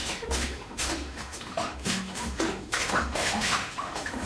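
Water gushing from a pipe into a plastic tub already full of water, splashing in uneven surges.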